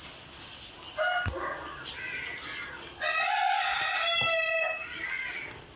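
A rooster crowing: a few shorter calls, then one long crow starting a little over two and a half seconds in. A couple of light knocks sound along with it.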